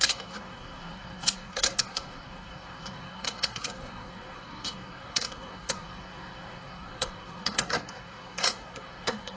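Irregular metallic clicks and clinks of a small hand wrench working a nut and bolt on a throttle-lever bracket, the busiest cluster about seven and a half seconds in. The bolt is a pivot that is only snugged, not tightened hard, so the lever can still move.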